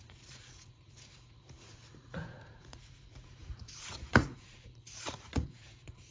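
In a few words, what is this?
trading cards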